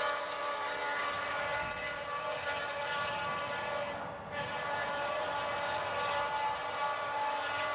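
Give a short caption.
Kansas City Southern diesel locomotive air horn sounding several long blasts, each broken off briefly.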